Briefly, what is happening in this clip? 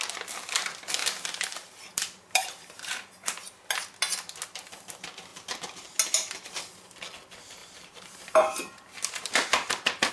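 A metal spoon scraping and clinking against a small stainless steel bowl as a thick tomato-paste marinade is spooned out.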